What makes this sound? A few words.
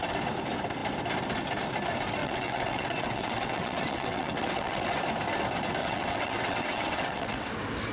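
dump truck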